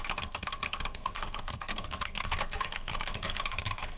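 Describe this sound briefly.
Continuous typing on an Input Club Kira mechanical keyboard with Hakko Clear switches and PBT keycaps: a dense run of keystroke clicks.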